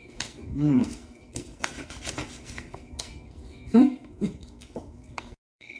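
A man chewing steak with his mouth full, giving short pleased 'mmm' hums about half a second in and twice more around four seconds in, among light clicks of a fork and mouth noises. The sound drops out briefly near the end.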